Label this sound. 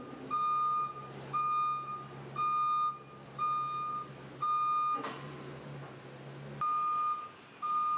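reversing alarm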